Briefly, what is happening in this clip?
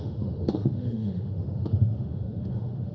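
Tennis ball struck by rackets in a rally on a grass court, starting from a serve.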